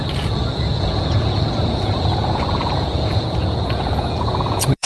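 Outdoor ambience of birds chirping and calling over a steady low rumble and a constant high-pitched hum, with a short, rapid rattling trill twice in the second half. A brief sharp crackle near the end, then the sound cuts out.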